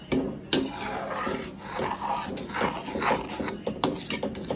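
Flat metal spatula scraping and stirring thick walnut halwa in a kadhai, with a few sharp clinks of the spatula against the pan, near the start and about four seconds in.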